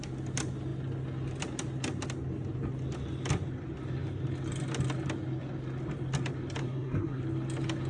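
A steady low hum with scattered sharp clicks and taps, one louder knock about three seconds in.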